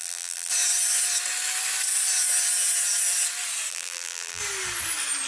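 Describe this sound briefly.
Angle grinder with a thin cut-off disc grinding the cut end of a steel bar, the disc's edge used in place of a grinding wheel: a steady whine with a harsh grinding hiss.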